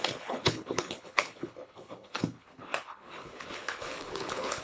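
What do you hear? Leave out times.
Inflated latex modelling balloon being handled and twisted in the hands, the rubber squeaking and rubbing with many short sharp squeaks.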